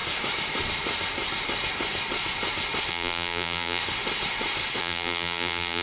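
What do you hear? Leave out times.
Stuart Turner 7A model steam engine running on compressed air at about 0.2–0.3 bar, with an oil mist in the air feed.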